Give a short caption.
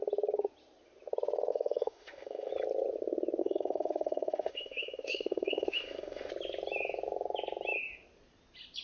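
A breeding chorus of common frogs.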